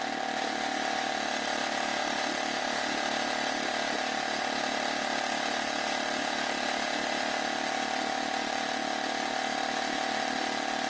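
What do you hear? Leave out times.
HDX F 2.6 BMS four-stroke outboard motor running steadily in a water test barrel, with no change in speed.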